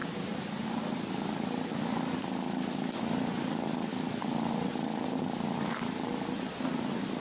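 Bengal kitten purring faintly and steadily, a low, pulsing purr. A light click about five and a half seconds in.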